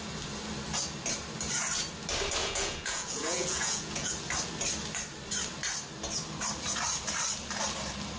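Metal spoon scraping and clinking against a wok while chopped garlic and ginger sizzle in hot oil over a high gas flame. The scrapes come often and irregularly over a steady sizzle.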